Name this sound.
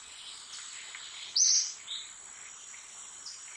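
bird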